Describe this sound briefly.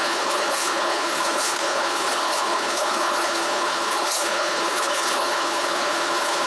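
Knife scoring a cooked masa sope on a wooden cutting board: quiet scraping and cutting with a few small clicks, over a steady hum.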